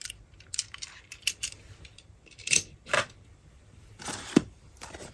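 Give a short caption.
Close-up handling of a die-cast toy car: irregular sharp clicks and taps as the metal-and-plastic model is turned in the fingers, between short rustles.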